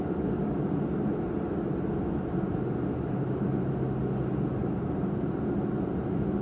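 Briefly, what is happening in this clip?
Nissan Fuga 350GT's 3.5-litre V6 and its aftermarket quad-outlet exhaust, with tyre and road noise, heard from inside the cabin while driving. The low engine hum shifts in pitch a few times as the car changes speed.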